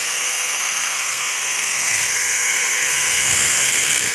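Electric angle grinder with a cut-off disc cutting through a small steel plate held in locking pliers, a steady, loud, hissing grind of disc on metal.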